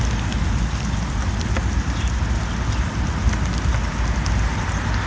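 Steady outdoor noise: an even hiss with a low, unsteady rumble and a few faint ticks.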